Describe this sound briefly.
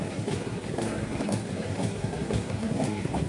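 A machine running steadily nearby.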